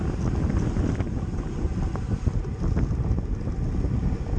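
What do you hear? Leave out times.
Wind buffeting the microphone: a loud, rough, continuous rumble with no break.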